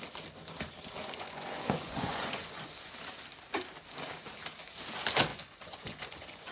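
Cardboard box flaps and packing being pulled open and handled: scraping and crinkling with scattered sharp crackles, the loudest about five seconds in.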